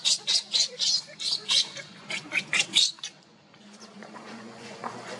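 Baby macaque crying: a quick run of short, high-pitched squeals, about four a second, that stops about three seconds in.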